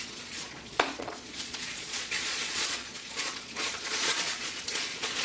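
Plastic packaging crinkling and crackling as it is handled and pulled off an item, in irregular handfuls, with one sharp click about half a second in.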